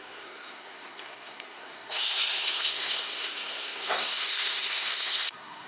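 Peeled potato pieces sizzling as they go into hot oil in a pan: a loud hiss that starts suddenly about one and a half seconds in, dips briefly near the middle, and cuts off suddenly near the end.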